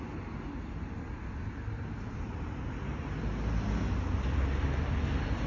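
Steady low outdoor rumble that grows louder about three and a half seconds in.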